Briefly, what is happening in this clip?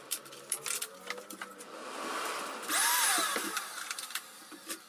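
Fan motor of a homemade filtered shop air cleaner switched on and running with a steady hum.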